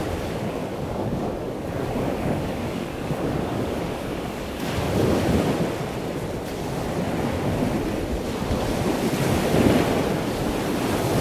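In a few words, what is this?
water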